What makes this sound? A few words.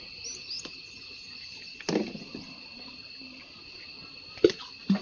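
insects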